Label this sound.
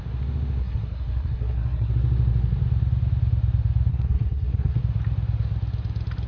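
vehicle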